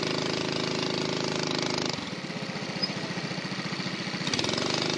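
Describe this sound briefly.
Racing kart engine running under throttle on track.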